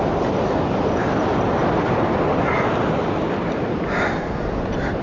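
Surf breaking and washing up a sandy beach, a steady rushing wash of waves, with low wind rumble on the microphone.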